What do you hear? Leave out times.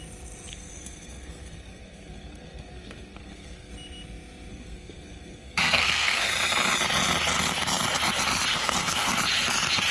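Loud steady hiss of a handheld steam cleaner jetting steam onto an iced-over refrigerant service valve.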